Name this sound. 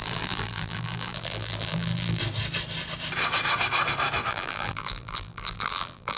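aerosol spray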